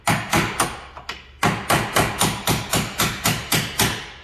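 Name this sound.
hammer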